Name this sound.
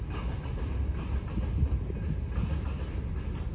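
freight train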